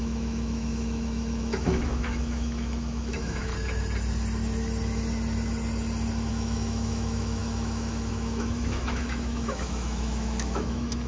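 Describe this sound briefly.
Ford F-550 diesel running steadily with a hydraulic whine from the crane's hydraulics as the Stellar 5521 crane boom is moved. The whine dips and shifts pitch a few times, and several sharp knocks come through.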